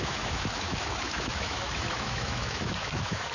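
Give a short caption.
Small garden waterfall running: water spilling over a flat stone ledge into a shallow pebble basin, a steady splashing trickle.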